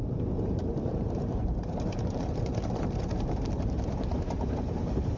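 Automatic car wash heard from inside the car's cabin: a steady low rumble from the wash, with water jets spattering on the windshield and body. The spattering starts about half a second in and grows denser about one and a half seconds in.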